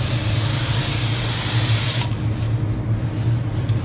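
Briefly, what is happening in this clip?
Hydrographic activator sprayed in a steady hiss across the print film floating on the dip tank, the spray that softens the dried ink so it can wrap the part.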